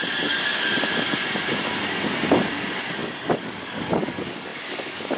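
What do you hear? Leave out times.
ScotRail Class 385 electric multiple unit passing close by, its wheels clattering over the rail joints in repeated clusters as each bogie goes over, with a steady high whine underneath.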